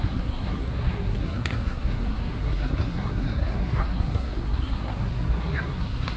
台大醉月湖, Da’an Dist., Taipei City - Next to the lake
The university campus at night, At the lake, Frogs chirping